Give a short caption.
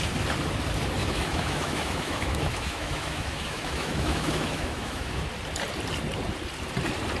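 Wind buffeting the microphone over sea water splashing and lapping around a kayak, with a faint low hum that comes and goes.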